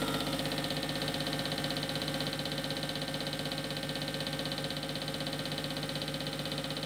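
Hartridge Sabre diesel injector test bench running its automatic test on a Bosch piezo common-rail injector. The machine runs steadily, with a rapid, even ticking over a constant hum.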